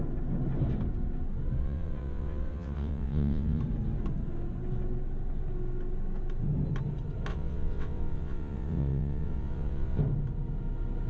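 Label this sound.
garbage truck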